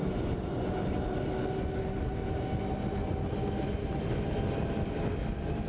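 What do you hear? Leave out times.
Four Mercury Racing 450R supercharged V8 outboards running hard at high throttle, a steady engine drone that climbs slightly in pitch as the boat speeds up. Mixed with rushing water from the wake and spray.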